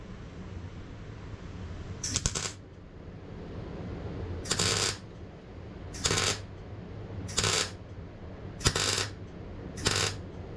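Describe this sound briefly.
Electric arc welding on thin sheet-steel exhaust cones, done in short stitches.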